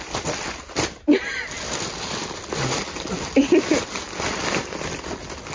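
Plastic postal mailer bag being torn open and crinkled as its contents are pulled out, a steady crackling rustle with a few sharper rips.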